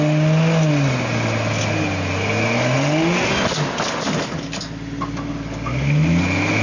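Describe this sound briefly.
Rock buggy's engine revving up and falling back in repeated swells as it crawls up a boulder ledge, with scattered sharp knocks.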